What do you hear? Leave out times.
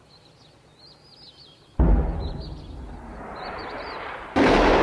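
Gunfire and shelling echoing across a valley.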